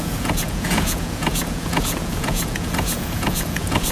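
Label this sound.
clutch pedal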